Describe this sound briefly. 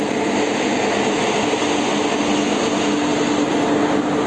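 Steady drone on the deck of a cargo ship under way: a low machinery hum that wavers in and out over an even rush of wind and water.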